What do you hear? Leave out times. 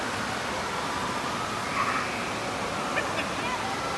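Steady rush of churning water in an indoor water park's lazy river, with scattered distant voices of children and adults over it.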